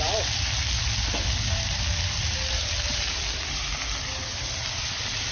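Chopped onions, tomatoes, peas and green chillies sizzling steadily in hot oil in a steel kadhai over a wood fire, while a spoon stirs them: the tadka is frying.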